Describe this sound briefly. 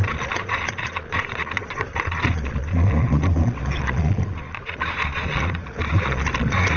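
Onboard audio of an 18ft skiff under sail: wind buffeting the camera microphones over water rushing along the hull, loud and surging unevenly.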